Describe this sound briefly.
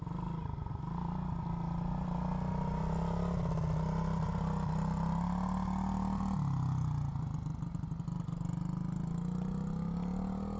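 SSR Motorsports 110cc pit bike's single-cylinder four-stroke engine running, its revs rising and falling over and over as it rides.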